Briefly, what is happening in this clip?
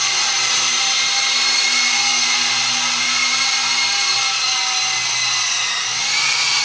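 FMA Direct Dragonfly 5 micro electric RC helicopter in flight: a steady, high whine of its electric motor and spinning rotors.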